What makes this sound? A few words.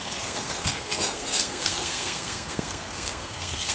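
ambience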